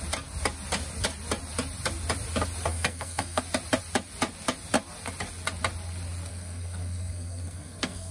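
Metal spatula clanging and scraping against a large flat iron wok while fried radish cake is chopped and stir-fried: a rapid run of about three to four clangs a second that stops about two-thirds of the way through, with a lone clang later. A steady low hum runs underneath.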